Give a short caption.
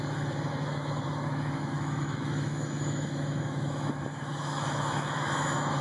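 John Deere 8850 tractor's 15.7-litre turbocharged V8 diesel running under load as it pulls a tillage implement, a steady drone that grows gradually louder as the tractor comes closer.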